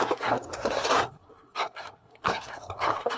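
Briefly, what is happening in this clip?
Footsteps crunching on loose rock and gravel, in irregular bursts broken by two short pauses.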